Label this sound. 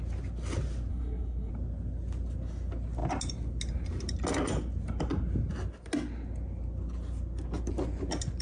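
wrench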